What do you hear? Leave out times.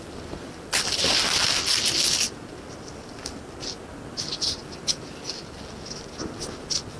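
Hands handling pastry dough wrapped in plastic film.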